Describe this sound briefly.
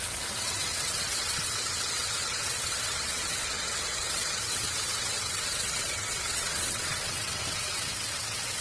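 Truck engine running steadily, heard from the open cargo bed where the passengers ride, with a constant low hum and road noise.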